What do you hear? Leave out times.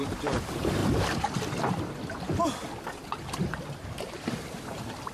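Wind on the microphone and choppy water around a small open boat: a steady noisy rush with scattered knocks.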